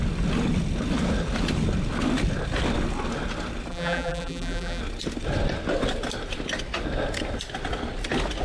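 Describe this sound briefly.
Mountain bike being ridden through loose sugar sand: steady tyre noise over a low rumble, with scattered rattling clicks from the bike's chain and frame.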